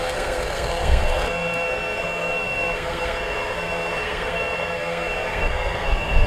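Bacon sizzling in a nonstick frying pan over a small folding wood-burning camp stove: a steady hiss with a thin high whine through most of it. Gusts of wind rumble on the microphone at the start and again near the end.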